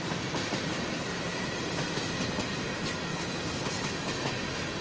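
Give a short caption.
Freight train of loaded tank cars rolling steadily past at close range: continuous steel-wheel rumble and rattle with a rapid clickety-clack of wheels over the rail joints.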